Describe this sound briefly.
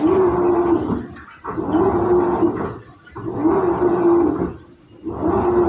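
Samsung washing machine on its wash cycle: the drum turns in short strokes, each carrying a steady motor whine and the sloshing of water and laundry.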